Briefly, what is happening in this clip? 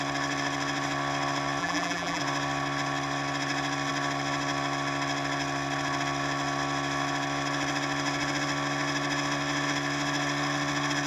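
Tour boat's engine running steadily with a constant hum, heard from on board.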